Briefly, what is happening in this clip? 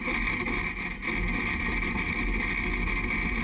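Steam locomotive getting under way and running along the track.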